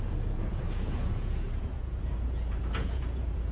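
Wooden gulet tour boat's diesel engine running with a low, steady rumble as the boat manoeuvres in the harbour, with wind buffeting the microphone. A single sharp click sounds about two and a half seconds in.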